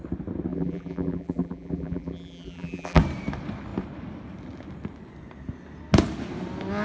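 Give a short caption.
Fireworks display.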